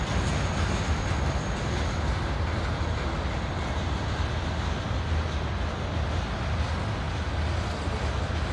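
Freight train of covered hopper cars rolling past on the rails: a steady, even noise with a strong low component.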